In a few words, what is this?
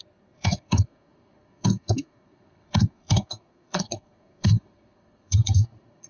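computer keyboard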